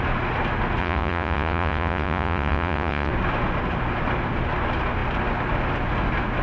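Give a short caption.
Steady, even background hiss.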